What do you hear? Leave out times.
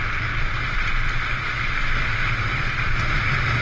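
Steady rushing noise of riding a mountain bike along a gravel track: wind buffeting the GoPro's microphone over the hiss of tyres rolling on gravel.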